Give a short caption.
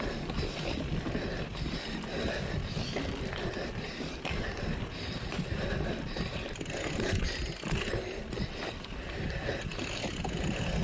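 Mountain bike being ridden over rough trail: a steady rolling noise with scattered rattles and knocks from the bike over bumps.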